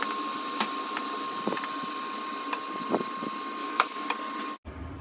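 Wooden spoon scraping and knocking against a stainless skillet while stirring ground turkey frying over an induction cooktop, with a steady high whine beneath. About four and a half seconds in it cuts off abruptly to a quieter low hum.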